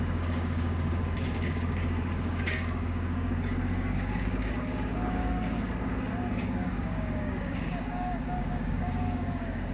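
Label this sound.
bus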